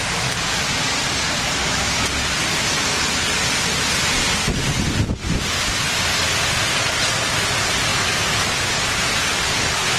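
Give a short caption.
Storm-force wind and torrential rain: a loud, continuous rush of wind and driving rain, with gusts buffeting the microphone.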